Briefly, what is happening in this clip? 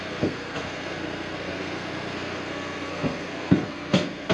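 Square steel tubing being handled and set down on a wooden plank floor.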